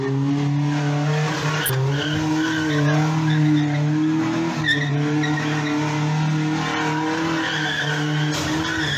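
Pickup truck engine held at high revs, a steady, even pitch, while its tyres spin and squeal. The squeal grows louder and higher near the end as the engine note drops away.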